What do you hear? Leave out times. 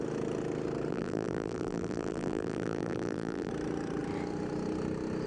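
Racing kart's small single-cylinder engine running hard close to the microphone.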